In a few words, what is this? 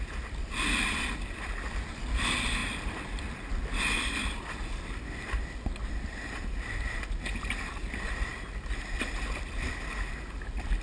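paddle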